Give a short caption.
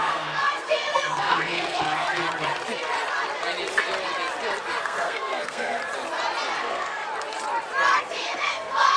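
Football crowd in the stands, many voices cheering and shouting over one another.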